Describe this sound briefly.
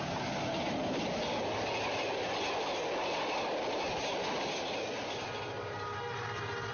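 Passenger trains passing close by, with the steady clatter of coaches over the rails.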